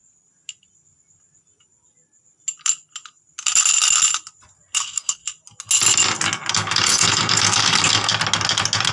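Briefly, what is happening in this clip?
Glass marbles and plastic balls rolling down a wooden marble run, clattering against the angled wooden baffles and the wooden track.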